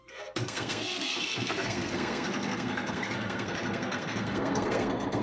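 Tractor diesel engine starting up about half a second in, then running steadily.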